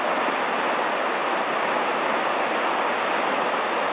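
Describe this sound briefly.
Whitewater rushing through a river hole.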